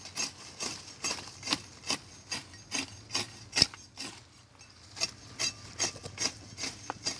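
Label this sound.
sickle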